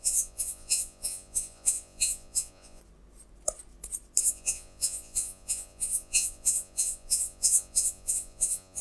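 A deck of tarot cards being shuffled by hand, each card flicking off the deck with a crisp snap, about three to four a second, with a short softer stretch in the middle.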